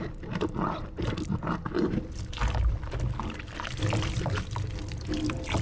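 Water pouring and splashing out of a small glass mason jar into a stainless-steel sink as the jar is rinsed, in irregular gushes with small knocks.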